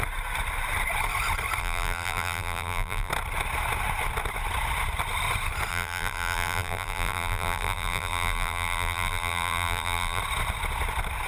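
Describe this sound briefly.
Onboard sound of a Traxxas Bandit RC buggy with a brushless motor driving continuously over dirt: the motor and drivetrain whirring together with tyre and ground noise, over a steady low rumble of vibration on the camera mounted on the car.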